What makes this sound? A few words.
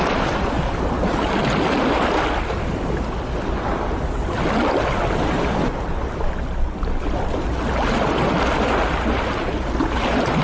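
ocean waves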